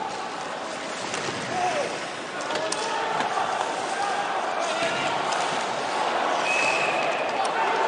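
Ice hockey arena ambience during live play: steady crowd noise with scattered clacks of sticks and puck, and skates on the ice. The crowd gets a little louder about two and a half seconds in.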